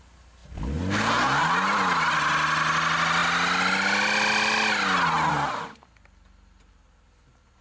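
Mercedes-Benz W124 320 coupe doing a burnout: its 3.2-litre straight-six revs up about a second in and is held high and steady while the spinning rear tyres squeal loudly. Near six seconds in the revs drop and the sound cuts off.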